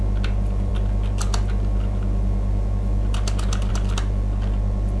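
Computer keyboard keystrokes, irregular single taps and short runs of a few keys, as numbers are typed into spreadsheet cells, over a steady low hum.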